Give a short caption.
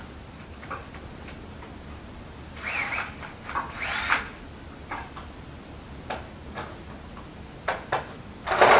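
Cordless drill-driver run in short bursts, its motor spinning up with a rising whine, while screws are backed out of aluminium glass-partition framing.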